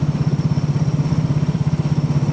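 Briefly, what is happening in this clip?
Go-kart engine running at a steady, nearly constant pitch.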